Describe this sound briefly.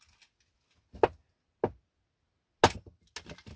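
Small hatchet chopping and splitting knotty firewood on a wooden chopping block. About five sharp strikes come at uneven intervals.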